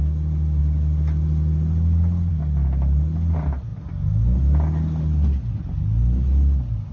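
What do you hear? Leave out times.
Lifted Toyota FJ Cruiser's engine revving in repeated surges, pitch rising and falling as it crawls over boulders.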